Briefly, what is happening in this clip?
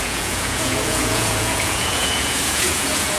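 Indistinct voices over a steady rumble of road traffic, with a couple of short clicks.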